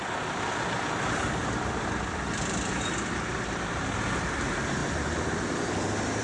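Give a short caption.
Freight wagons rumbling and clattering over a level crossing.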